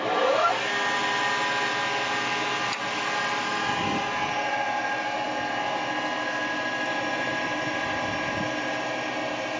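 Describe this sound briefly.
STEHLE spindle moulder (wood shaper) starting up.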